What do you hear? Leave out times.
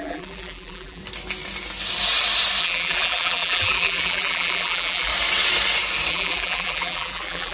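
Steak and black pudding sizzling in a hot cast iron pan that is off the heat, with a few knocks of tongs against the pan.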